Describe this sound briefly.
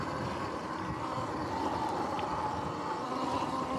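Electric dirt bike under way: a motor whine of several steady tones that rise and fall gently with speed, over a rough, broad rumble.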